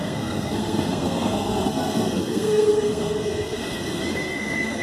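Norfolk Southern double-stack intermodal freight train rolling past: a steady rumble of wheels on the rails, with a brief squeal about two and a half seconds in.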